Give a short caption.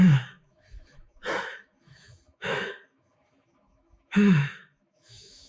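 A young man crying: a run of heavy, uneven breaths and sharp intakes of breath.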